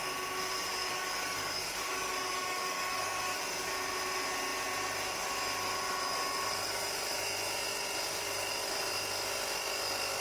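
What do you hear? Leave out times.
CNC machining center face-milling a metal block: a steady whine from the spindle and cutter.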